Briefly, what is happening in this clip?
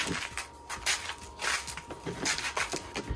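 Clear plastic storage box and its snap-on lid being handled and shut in a van's cargo area: a run of irregular knocks and clatters.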